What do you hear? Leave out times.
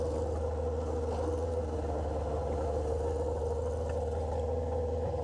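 Yamaha XJ6 600 cc inline-four running through an Atalla straight-pipe 4-into-1 exhaust with no muffler, heard on board.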